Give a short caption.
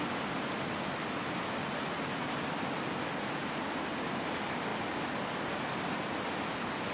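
Whitewater rapids rushing steadily: an even wash of water noise with no distinct splashes or strokes standing out.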